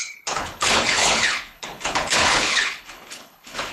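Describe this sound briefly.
Metal panels of an old sectional garage door rattling and scraping as they are worked loose and lifted out of the door's tracks. Three loud rasping surges, with a brief ringing note between the first two.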